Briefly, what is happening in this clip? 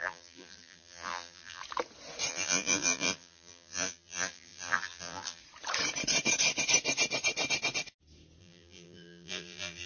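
A knife scraping pork skin over a basin of water, in repeated bursts of rasping strokes, with a few knocks and splashes between them.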